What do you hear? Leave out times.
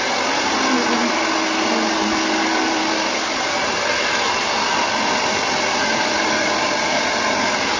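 Handheld hair dryer running steadily, blowing on a wet cat's fur.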